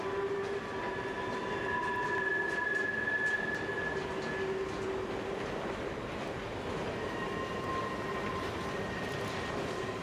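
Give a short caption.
Freight cars of a long freight train rolling past on a curve: a steady rumble and clatter of steel wheels on the rails.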